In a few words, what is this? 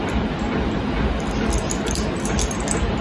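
room tone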